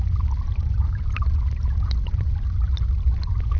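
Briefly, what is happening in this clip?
River current flowing over rocks, heard from under the water's surface: a steady low rumble with many small clicks and ticks scattered through it.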